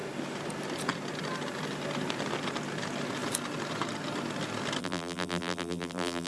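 Fireworks display: a few sharp pops of bursting shells, about one second and three and a half seconds in and again near the end, over a steady low rumble and faint crackling.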